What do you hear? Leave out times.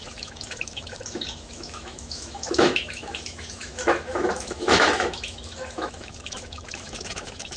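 Radiator coolant draining into a catch pan, a faint trickle and drip, with a few sharp metallic clanks of hand tools as the car battery's negative cable is disconnected.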